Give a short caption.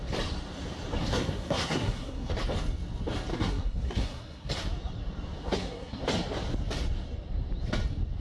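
Railway train running on the track, its wheels clattering over the rails in a rapid, irregular stream of clicks over a steady low rumble.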